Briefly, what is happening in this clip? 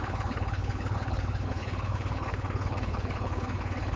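Small motor of a miniature DIY tractor running steadily.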